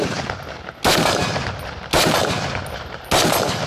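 A rifle fired at an outdoor range, four sharp shots about a second apart, each trailing off in a long echo.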